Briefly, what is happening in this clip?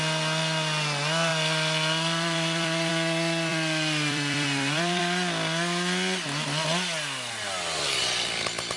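Echo CS-590 Timber Wolf two-stroke chainsaw cutting through a white oak log, engine held steady under load.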